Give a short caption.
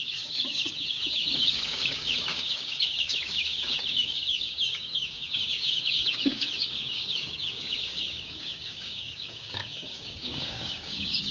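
A brood of 12-day-old joper (Ayam Kampung Super) chicks peeping constantly, many high overlapping cheeps at once.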